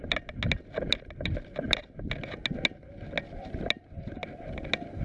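Rapid, irregular sharp clicks and crackles, several a second, over a low rumbling noise. A steady mid-pitched tone comes in near the end.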